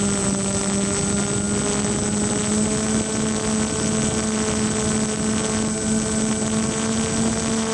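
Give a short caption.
Twin electric motors driving 10x6 propellers on a foam-board RC plane, droning steadily at cruise power with only slight changes in pitch, heard from a camera mounted on the plane, with wind rushing over the microphone.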